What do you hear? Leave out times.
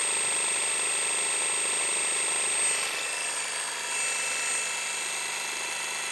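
Milwaukee M18 Fuel barrel-grip cordless jigsaw running free with orbital action on, a steady high whine. The blade is not rubbing or striking the Collins coping foot fitted to it.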